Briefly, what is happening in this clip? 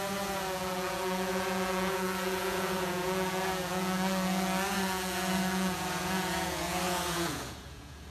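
DJI Phantom 4 Pro V2 quadcopter's motors and propellers humming steadily as it hovers low, the pitch wavering slightly.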